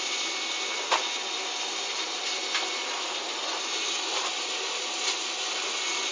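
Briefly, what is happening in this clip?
Canister vacuum cleaner running steadily, a constant rushing noise with a faint steady high tone.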